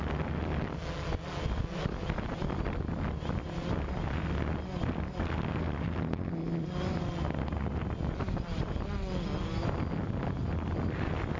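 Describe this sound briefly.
DJI Phantom quadcopter's motors and propellers whirring close up, heard from the camera it carries. A steady multi-tone whir that wavers in pitch as the motors speed up and slow down while it flies.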